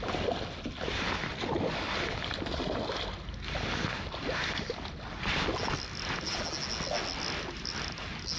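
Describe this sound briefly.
Wind and river-water noise on the microphone.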